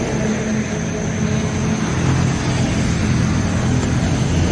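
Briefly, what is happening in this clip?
Road traffic passing.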